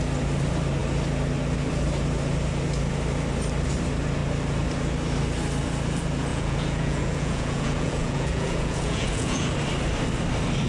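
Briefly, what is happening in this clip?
Interior of an R211 subway car running on the track.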